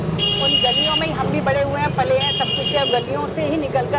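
A vehicle horn honking twice, each high-pitched blast just under a second long, the first soon after the start and the second about two seconds later, over a person talking and a steady low vehicle hum.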